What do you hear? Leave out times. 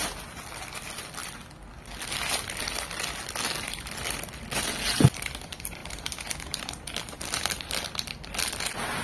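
Cardboard box flaps and a clear plastic bag wrapped around a camera being handled.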